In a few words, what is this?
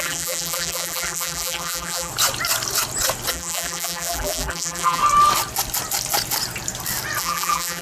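knife scraping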